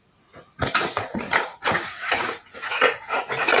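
Small cardboard box of glitter glue pens being handled and shaken, a run of irregular rustling and light rattling that starts just under a second in.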